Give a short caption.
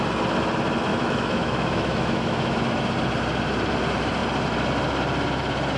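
Diesel engine of a Sakai single-drum vibratory road roller running steadily while it compacts a stabilized soil road base.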